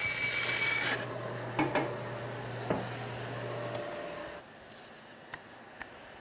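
Bandsaw cutting through a black plastic leaf-blower tube: a loud whining cut for about a second, then the saw running on with a steady hum and a couple of knocks as the cut pieces are handled. The saw winds down about three and a half seconds in, leaving a few light clicks.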